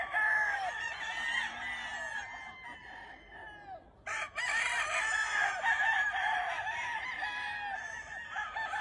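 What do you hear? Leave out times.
Many gamefowl roosters crowing and clucking over one another. The sound breaks off abruptly and starts again several times.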